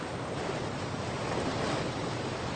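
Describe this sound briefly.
Swollen creek in flood, fast water rushing and churning steadily.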